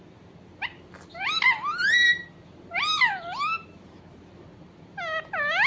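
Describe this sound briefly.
A rose-ringed parakeet (Indian ringneck) calling.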